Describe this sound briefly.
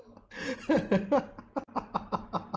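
A man laughing heartily in quick, repeated bursts.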